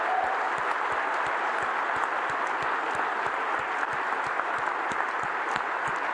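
Audience applauding, a steady round of clapping that keeps going without a break.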